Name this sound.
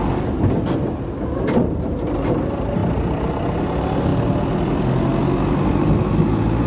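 tractor engine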